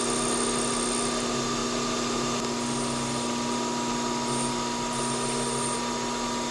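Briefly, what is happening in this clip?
Milling machine spindle running steadily as an end mill cuts the top off a laser-welded metal butterfly laser diode package. It is a motor whine with several steady tones.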